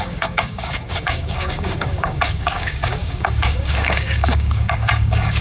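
Foil and paper crinkling and sharp light taps on a wooden board as small firecrackers are hand-wrapped in foil paper, in irregular clicks about two or three a second. A steady low hum runs underneath and grows louder about three and a half seconds in.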